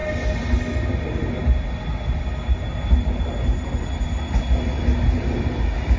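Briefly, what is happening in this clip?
PKP Intercity passenger coaches rolling past on departure: a steady, continuous rumble of wheels on rail.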